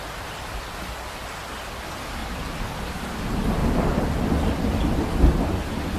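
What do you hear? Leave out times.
Steady rainfall.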